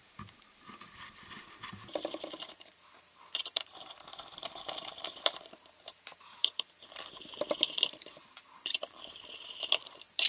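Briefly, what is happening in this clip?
Small metallic clicks, taps and scrapes as screws are driven out of an LED floodlight's aluminium housing with a screwdriver and set down.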